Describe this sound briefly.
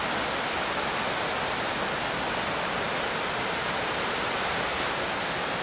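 Steady rush of the 9/11 Memorial's South Pool waterfall: water pouring in sheets down the pool's walls into the basin.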